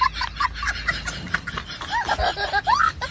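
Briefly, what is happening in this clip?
High-pitched giggling laughter.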